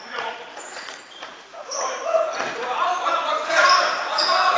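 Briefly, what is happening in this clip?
Basketball bouncing on a sports-hall floor with sharp, repeated knocks, mixed with short high shoe squeaks.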